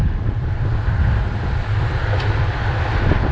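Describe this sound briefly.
Wind buffeting the microphone of a bike-mounted camera at racing speed: a loud, steady low rumble with a few brief knocks.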